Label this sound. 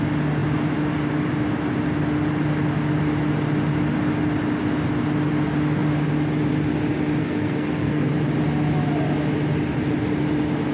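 machinery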